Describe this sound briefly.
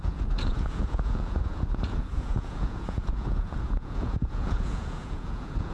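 Motorboat pounding through storm waves: heavy wind buffets the microphone over a steady low rumble, with the hull now and then slapping hard on a wave and spray splashing over the bow.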